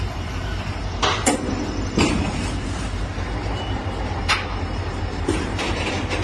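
Freight train of petroleum tank wagons rolling past close by: a steady low rumble from the wagons and wheels, broken by several sharp knocks.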